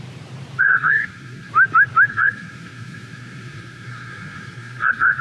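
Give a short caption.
A person whistling loudly to get the attention of a man walking by. It starts with one swooping two-part whistle.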